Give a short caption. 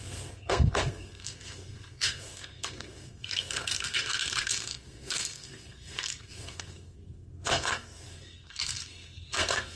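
Sharp plastic clicks and clacks from toy blasters being handled and worked, their mechanisms snapping at irregular intervals.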